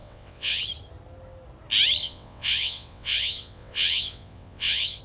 Soundscapes > Nature
Blue jay and cat 07/01/2024
Blue Jay and Cat
cat, farm, Blue-jay